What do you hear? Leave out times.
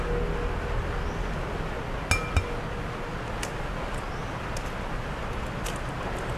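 Eggs knocked against the rim of a glass mixing bowl to crack them. There is a handful of sharp clinks.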